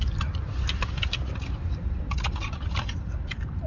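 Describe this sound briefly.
Close-up eating sounds of people chewing and biting cooked duck meat torn by hand: many small wet clicks, lip smacks and crunches, over a low steady rumble.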